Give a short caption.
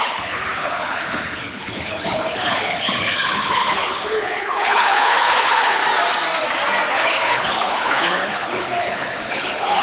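Basketball dribbling on a hardwood gym floor during play, with voices of players and spectators in the background and the echo of a large hall.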